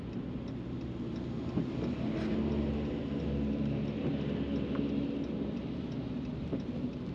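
Steady road noise inside a pickup cab on a wet highway: low engine hum and tyre hiss on wet pavement, swelling a little in the middle.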